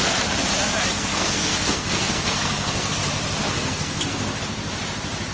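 Steady low engine hum with a constant pitch, under wind rushing on the microphone.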